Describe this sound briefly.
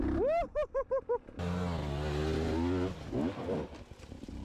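Two-stroke dirt bike engine revving up and down as it is ridden at a rocky climb.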